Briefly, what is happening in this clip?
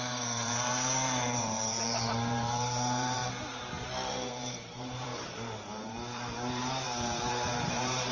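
Pocketbike's small two-stroke engine running hard at high revs, its pitch rising and falling with the throttle as it is ridden around.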